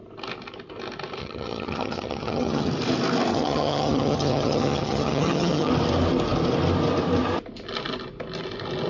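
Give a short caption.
Arnold Rapido N-scale model steam locomotive and passenger coaches running on the track, with the small electric motor whirring and the wheels clattering along the rails.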